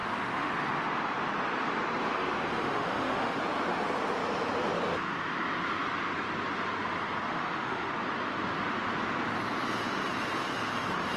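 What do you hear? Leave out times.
Steady road traffic noise from a busy multi-lane avenue, with cars and buses passing. The character of the noise shifts abruptly several times.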